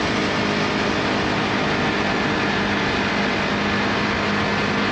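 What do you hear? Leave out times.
Ducati Multistrada V2S's 937 cc V-twin engine running at a nearly steady pitch while the bike rides along, under a constant rush of wind noise.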